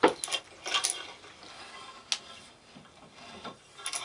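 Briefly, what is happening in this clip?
Wooden curtain rings and rod knocking and clacking together as the rod is handled and set into its brackets: scattered sharp knocks.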